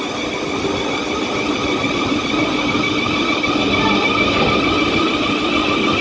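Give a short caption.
South Western Railway Class 444 Desiro electric multiple unit moving along the platform, its traction motors giving a steady whine of several tones over a low rumble.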